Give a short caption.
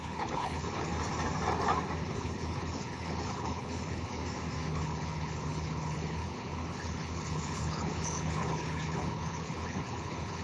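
Volvo EC480 crawler excavator's diesel engine and hydraulics running steadily under load, with a low steady drone that comes and goes.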